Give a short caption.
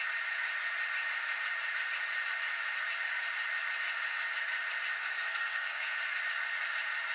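HO-scale GP9 models' DCC sound decoders, a LokSound and a Tsunami, playing diesel prime mover sound through small onboard speakers as the locomotives run slowly. The sound is steady and thin, with no deep bass.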